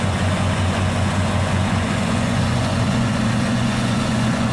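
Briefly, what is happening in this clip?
Diesel engines of a V200 diesel-hydraulic locomotive, Maybach V12s, running hard with the locomotive standing still.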